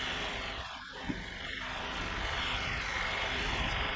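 Kioti DK4510 tractor's diesel engine idling steadily while it warms up, with a single knock about a second in.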